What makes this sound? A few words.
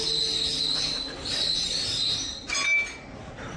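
whine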